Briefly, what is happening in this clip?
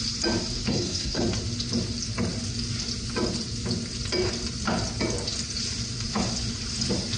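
Sliced red onions and garlic sizzling in oil in a frying pan, with a steady hiss, while a wooden spatula stirs them, scraping and tapping against the pan many times.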